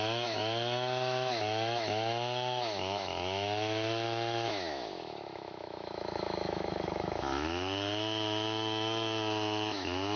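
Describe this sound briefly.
Two-stroke chainsaw cutting wood at high revs.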